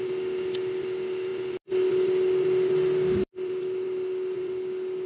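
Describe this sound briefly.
A steady machine hum with a hiss over it, like a motor running.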